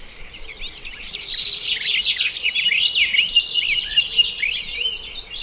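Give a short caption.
Many songbirds singing at once, a dense chorus of quick chirps and trills.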